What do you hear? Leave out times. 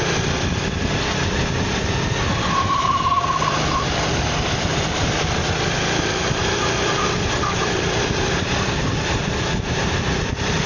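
Rental kart's engine running hard, recorded on board, its pitch dropping a couple of times as the kart slows for corners and climbing again as it accelerates out.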